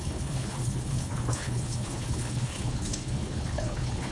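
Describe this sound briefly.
Tap water running from a sink faucet into a glass beaker, filling it. A steady low hum sits underneath.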